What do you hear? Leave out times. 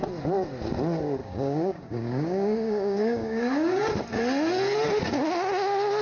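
Off-road rally car engines revving hard at full throttle, the pitch climbing and dropping back again and again as the cars shift up through the gears on several passes.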